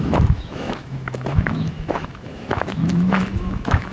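Irregular footsteps on stony dirt ground as a bull is walked across a yard, with two short low hums about a second in and about three seconds in.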